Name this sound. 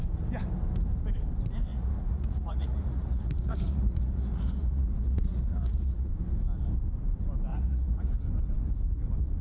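soccer ball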